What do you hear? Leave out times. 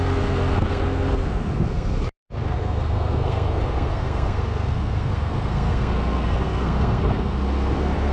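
Yamaha 125 cc scooter on the move, its engine running as it picks up speed, mixed with road and wind noise.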